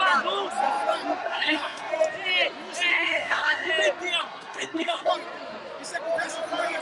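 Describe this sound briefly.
Men's voices shouting and calling out over crowd chatter, with a steady hum underneath.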